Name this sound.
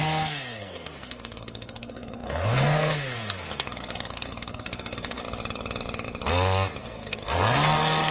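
power tool engine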